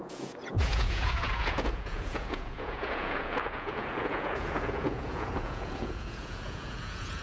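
Thunder: a short burst of noise, then a sudden loud thunderclap just under a second in, followed by a long crackling, rolling rumble that slowly fades, with a rain-like hiss.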